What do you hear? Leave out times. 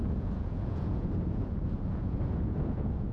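Steady low rumble of wind and road noise from a car driving along, the wind buffeting the microphone.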